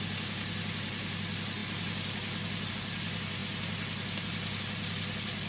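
Steady low motor hum, as from a kitchen fan, under an even hiss, while a wok of fried-rice ingredients sits on high heat.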